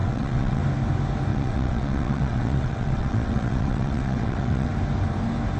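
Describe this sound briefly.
Steady, unchanging low machine hum with a faint steady whine in it.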